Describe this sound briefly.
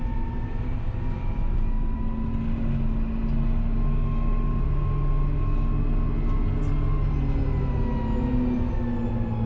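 Fendt 828 Vario tractor driving, heard from inside the cab: its diesel engine and Vario drivetrain run steadily with a pitched whine over a low rumble.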